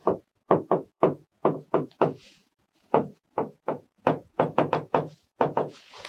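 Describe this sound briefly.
A stylus tapping on a tablet screen while writing: a run of about thirty short, uneven taps, sometimes in quick clusters.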